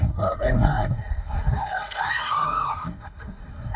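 A rider on a slingshot ride giving a series of short high-pitched squealing shrieks, the longest and loudest just past halfway, over wind buffeting the microphone.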